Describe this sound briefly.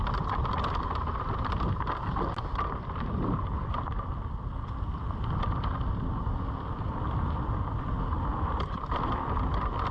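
Mountain bike ridden fast down a dirt flow trail: wind buffeting the rider's camera microphone over a steady rumble of tyres on dirt, with frequent clicks and rattles from the bike.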